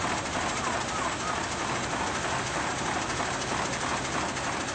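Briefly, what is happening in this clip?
1904 American Extra First Class steam fire engine pumping, a steady rushing hiss of steam and of water driven through its hose stream.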